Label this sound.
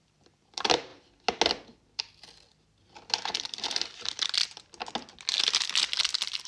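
plastic wrapper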